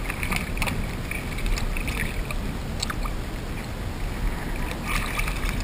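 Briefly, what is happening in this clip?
Water lapping and sloshing against a plastic kayak hull in short irregular patches, with small knocks and ticks, over a low steady rumble.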